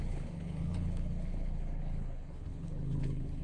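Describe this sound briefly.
A car tyre rolling over and crushing small objects on asphalt: several sharp cracks and crunches over the low hum of the car's engine.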